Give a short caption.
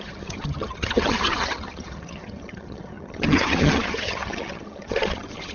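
Irregular bursts of water splashing, three or four louder ones, over a steady rush of river water.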